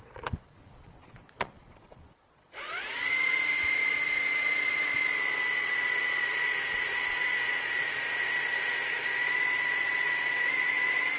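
STIHL cordless chainsaw powering up about two and a half seconds in with a quick rising whine, then running at a steady high-pitched electric whine as it cuts through a log, stopping abruptly near the end. A few faint clicks come before it starts.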